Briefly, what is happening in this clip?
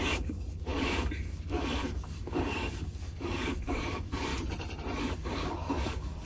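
A Yanmar SD50 sail drive's clutch cone being hand-lapped against its cup with a thin film of lapping compound, giving a gritty metal-on-metal rasping.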